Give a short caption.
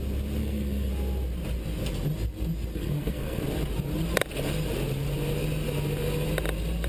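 Jeep Cherokee XJ engine revving up and down again and again.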